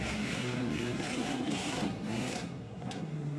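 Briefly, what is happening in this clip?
Dodge Ram tuff truck's engine revving hard on a dirt course, its pitch stepping up and down with the throttle, with repeated short bursts of hiss.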